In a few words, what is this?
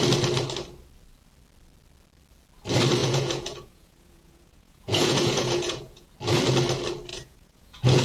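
sewing machine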